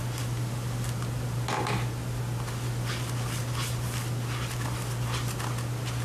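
Flat brush strokes across wet watercolour paper, a short stroke every half second or so, with one louder stroke about two seconds in, over a steady low hum.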